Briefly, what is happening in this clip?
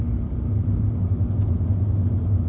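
Electric light-rail train running along the track, heard from inside the car.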